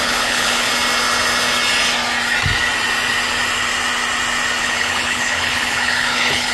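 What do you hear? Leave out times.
Electric heat gun blowing steadily, shrinking heat-shrink tubing over a soldered wire splice.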